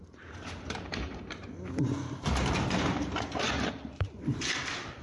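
Pigeons cooing, with a couple of sharp metal clicks or knocks from the cage door latch about three and a half seconds in.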